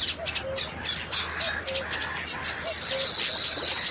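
Wetland birds calling from a reed bed: rapid high chattering over a steady high hiss, with a short low note repeated about twice a second.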